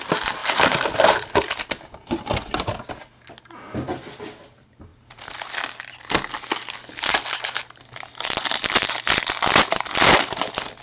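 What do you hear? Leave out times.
Packaging being handled and opened: a trading-card hobby box lifted and opened.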